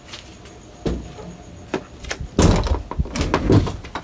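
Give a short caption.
Scattered knocks and clunks of household objects being handled in a small room.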